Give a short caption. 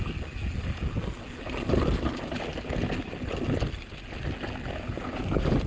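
Wind buffeting the microphone in gusts, over the rattling and tyre noise of a mountain bike ridden on a rough track.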